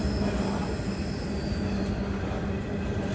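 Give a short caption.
Freight train of covered hopper wagons rolling through a curve: a steady rumble of wheels on rail, with high-pitched wheel flange squeal that comes and goes.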